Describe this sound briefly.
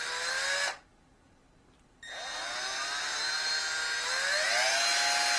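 Cordless drill-driver driving screws through a thermostat base plate into drywall, in two runs.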